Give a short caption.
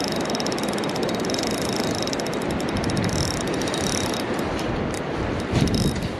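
Spinning reel ticking steadily as a hooked trout is played on ultralight tackle: fine, rapid clicks from the reel's gearing or drag.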